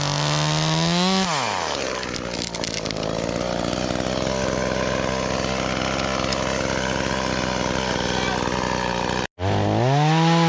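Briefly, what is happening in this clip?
Two-stroke chainsaw cutting tree limbs, its engine revved up to full speed and let back down again and again.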